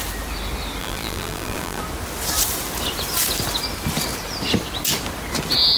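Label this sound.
bird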